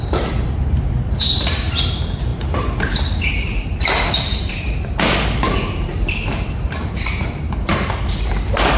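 Doubles badminton rally: rackets sharply striking the shuttlecock again and again, the loudest hits about three and a half, five and eight and a half seconds in, with shoes squeaking and shuffling on the court floor, echoing in a large hall.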